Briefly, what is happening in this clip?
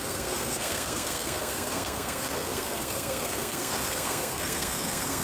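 Water from a sink spray nozzle hissing and splashing onto green grapes in a perforated stainless-steel colander.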